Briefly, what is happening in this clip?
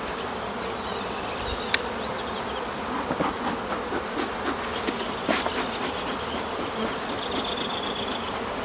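Honeybee colony buzzing steadily from an opened hive. A few light clicks and knocks stand out briefly above the hum.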